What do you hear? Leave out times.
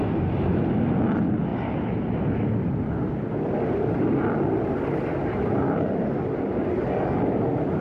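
Su-30MK2 fighter jets flying overhead, their twin turbofan engines giving a loud, deep rumbling noise.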